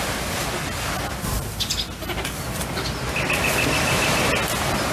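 Oriental pied hornbill call: a fast run of short, evenly pulsed notes about three seconds in, lasting just over a second, over a steady background hiss.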